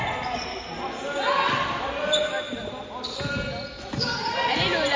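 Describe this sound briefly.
A basketball being dribbled and bounced on the court during play, giving repeated knocks that echo in a large sports hall, mixed with players' shouted voices.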